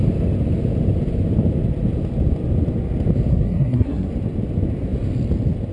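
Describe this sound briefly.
Motorcycle engine running at road speed, heard from the rider's own bike.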